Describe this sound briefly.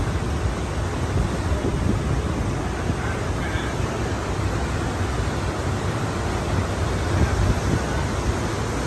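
Ocean surf washing continuously in a steady wall of noise with a deep low rumble, swelling slightly from moment to moment.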